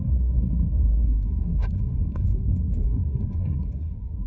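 Inside a moving car's cabin: a loud, steady low rumble of road and engine noise, with a few light clicks over the top.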